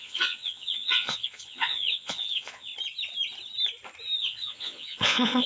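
Turkeys and other fowl at a feeding bowl of rice: a run of many short, high chirping calls mixed with sharp pecking clicks, and a brief louder, lower call near the end.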